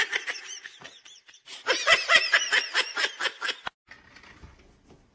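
A person laughing hard in rapid repeated bursts, loudest in the middle; it stops abruptly about four seconds in, leaving only faint background sound.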